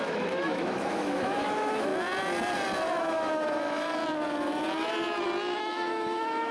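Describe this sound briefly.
Motorcycle-engined carcross buggies racing, their engines revving high, the pitch climbing and dropping again and again through the gears and the corners.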